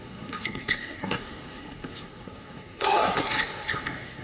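Badminton court between rallies: a few light taps and clicks on the court, then a short voice call about three seconds in.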